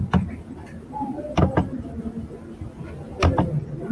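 A few soft, scattered knocks and clicks, the loudest near the end, heard over a quiet video-call line.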